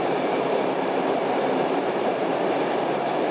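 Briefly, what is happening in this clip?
Stockholm Metro C6 subway car running at speed, heard from inside the car: steady rumble of wheels on the rails with a faint steady whine over it.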